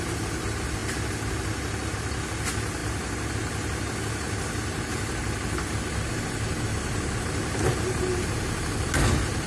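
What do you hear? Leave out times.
Side-loader recycling truck's diesel engine idling steadily.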